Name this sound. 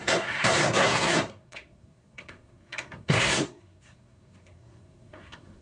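cordless drill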